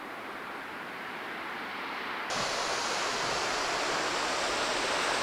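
Steady rushing of a waterfall, dull and softer at first, then suddenly louder and brighter about two and a half seconds in.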